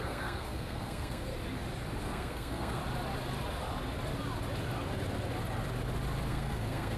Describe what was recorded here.
Walking through the traditional market, Sony PCM D50+ Soundman OKM II